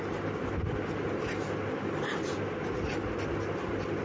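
Pen scratching on notebook paper in short strokes while writing, over a steady low background hum.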